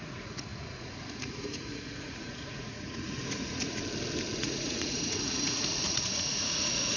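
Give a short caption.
TOMIX N-gauge model trains, a Meitetsu 8800 Panorama DX set and a KiHa 8200 set, running past: small motors whining, with wheels ticking over the rail joints.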